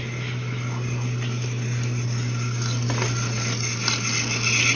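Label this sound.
small motor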